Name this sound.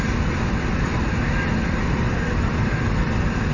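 train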